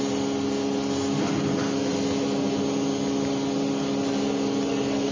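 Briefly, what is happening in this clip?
Steady electrical hum with an even hiss behind it.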